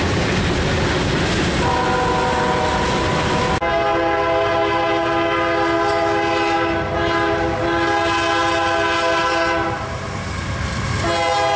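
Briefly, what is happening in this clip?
Diesel freight locomotive air horns blowing a series of long blasts, over the rumble and clatter of freight cars rolling past on the rails.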